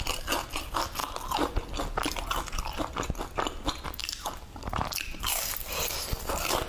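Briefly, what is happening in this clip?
Crunching and chewing of deep-fried glutinous rice cakes (you zha gao): the crisp fried crust crackles in quick, dense, irregular bites.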